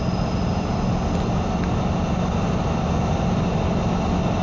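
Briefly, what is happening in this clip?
A passenger train in motion, heard from inside the carriage: a steady rumble of wheels and running gear under a low engine drone.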